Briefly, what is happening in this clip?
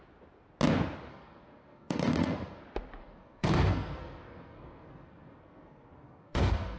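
Large aerial fireworks shells bursting one after another.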